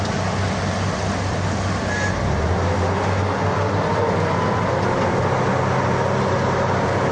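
Truck-mounted borewell drilling rig running steadily: a continuous engine hum under the rush of water and air blasting up out of the borehole, the sign that the bore has struck water.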